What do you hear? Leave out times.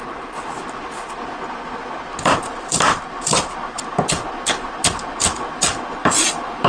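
Kitchen prep sounds: scattered clicks and taps of utensils against a bowl and containers.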